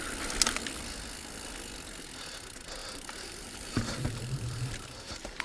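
Diamondback Release 3 mountain bike ridden over a dirt trail: steady tyre and drivetrain noise with scattered rattles and clicks. About four seconds in there is a sharp knock, followed by a low hum for about a second.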